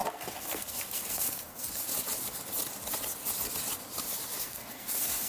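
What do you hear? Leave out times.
Handling and unwrapping packaging: a small cardboard box being opened and the thin white protective wrap around the controller being pulled open, a run of quick crackles, scrapes and rustles.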